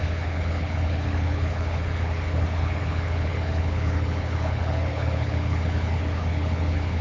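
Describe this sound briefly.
Boom lift's engine idling steadily, a low, even drone with no change in speed.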